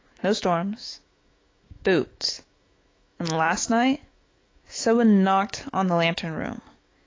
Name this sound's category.
Speech > Solo speech